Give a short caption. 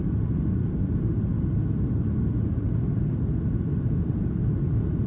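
Cabin noise inside a Boeing 737 airliner: a steady, loud low rumble of jet engines and airflow, with a faint whine above it and no change throughout.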